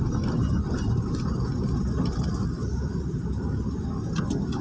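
Steady low rumble of a car driving on a rain-wet road, heard from inside the cabin. A few faint ticks come near the end.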